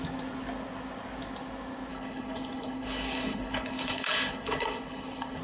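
Computer keyboard keys and mouse clicks tapping lightly and irregularly, with one sharper, louder click about four seconds in and a smaller one just after. A faint steady low hum runs underneath.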